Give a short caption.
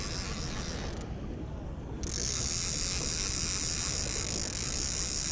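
Okuma Convector CV 45L conventional reel buzzing steadily under load while reeling against a heavy fish.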